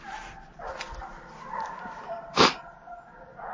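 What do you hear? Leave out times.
Hunting hounds baying and yelping in drawn-out, wavering calls.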